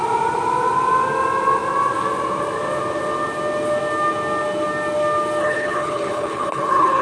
Sound effects > Other mechanisms, engines, machines
Raw recording of a civil defense siren. Recorded on a phone in Belgorod on 06/26/2025.
air-raid, alarm, alert, civil, defence, defense, siren, warning